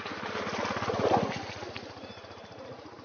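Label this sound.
engine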